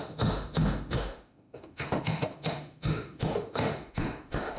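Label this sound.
tapping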